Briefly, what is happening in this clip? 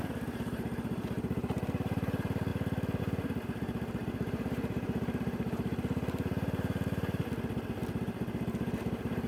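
Motorcycle engine running at low speed, heard close from the bike itself; its note drops off and picks back up several times.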